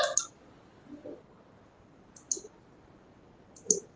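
Two faint, short clicks about a second and a half apart, the second near the end.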